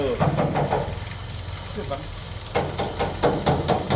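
Toyota Kijang Grand Extra's 1.8-litre engine idling steadily. A fast, regular ticking, about six or seven a second, comes in a little before three seconds in.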